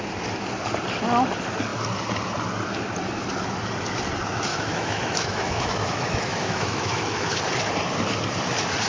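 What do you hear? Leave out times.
Shallow creek running over rocks, a steady rushing.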